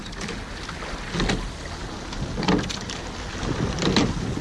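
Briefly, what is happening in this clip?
Rowing strokes in a sweep-oared eight.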